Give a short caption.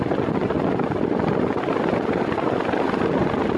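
Mondial Turbo Force 8 40 cm electric fan, fitted with a four-blade propeller in place of its eight-blade one, running at full speed: a steady rushing of moving air with the motor's hum.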